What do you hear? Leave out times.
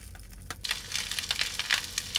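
Mackerel fillets sizzling and crackling in a frying pan over a gas flame, a dense stream of small pops and spits.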